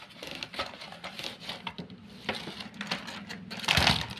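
Cardboard box and plastic packaging rustling and clicking as a toy RC stunt car is pulled out of it, with a louder burst of rustling about three and a half seconds in.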